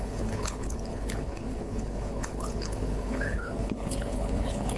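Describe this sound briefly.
Close-miked eating: wet, sticky squishing and many sharp clicks as fingers pull apart sauce-soaked food in a plastic tub, with chewing. A steady low hum runs underneath.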